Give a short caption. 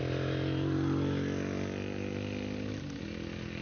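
Farm tractor's diesel engine running as it pulls a harrow and levelling plank.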